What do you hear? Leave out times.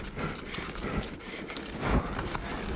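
Electric mountain bike rattling down a rough dirt trail, with many sharp knocks as the wheels hit roots and rocks, over a steady rushing noise.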